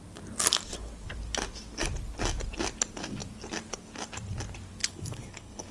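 Crisp bite into a fresh cucumber slice, with a loud crunch a little under a second in, followed by rapid crunching as the cucumber is chewed.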